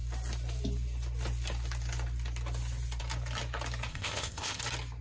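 Crinkling and rustling of a small flour packet and a plastic bag being handled, with a burst of louder crinkles about three and a half seconds in, over a steady low hum.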